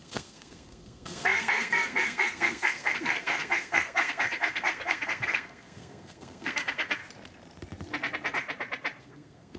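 Duck call blown in a long run of rapid quacks lasting about four seconds, followed by two shorter runs, calling to ducks overhead.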